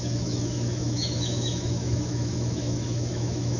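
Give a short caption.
Scattered short bird chirps over a steady low hum.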